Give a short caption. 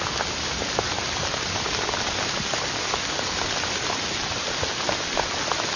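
Steady rain: a soft, even hiss with many small ticks of single drops landing at random.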